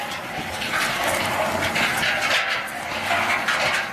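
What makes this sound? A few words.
mixing drum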